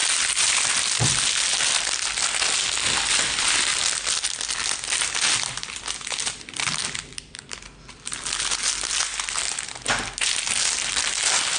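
Plastic packaging bag crinkling and rustling as it is handled and opened, with a quieter lull about seven and a half seconds in.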